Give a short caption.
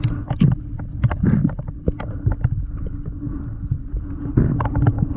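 Underwater sound heard through a diver's camera housing.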